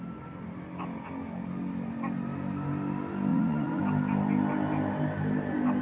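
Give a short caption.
Bangkok fighting rooster clucking in short calls throughout.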